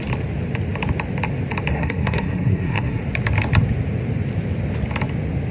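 Irregular run of small mechanical clicks from a fishing reel being worked, with a last click about five seconds in, over steady low wind noise.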